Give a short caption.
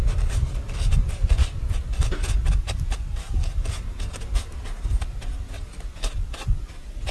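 Fingers pressing and turning chicken strips in a dry crumb coating on a steel plate: a run of short scratchy rubs and light scrapes against the metal, over a steady low rumble.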